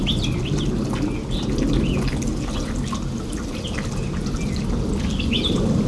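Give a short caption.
Bulbuls giving short, scattered chirping calls, over a steady low rush of water.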